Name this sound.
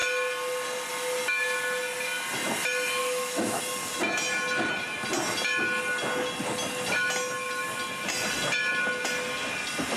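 steam locomotive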